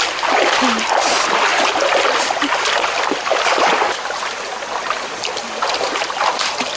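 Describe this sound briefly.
Bare feet wading through a shallow, rocky stream.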